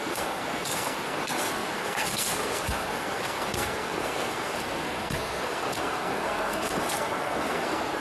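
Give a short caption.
Irregular sharp clicks and light knocks of a metal folding shovel and a knife being handled and worked against the soil, over a steady background hiss.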